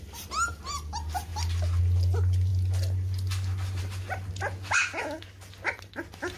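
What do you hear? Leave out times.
Puppies almost three weeks old whining and squeaking in many short, high cries that rise and fall, among small wet clicks and smacks as they lap at mush in a metal pan.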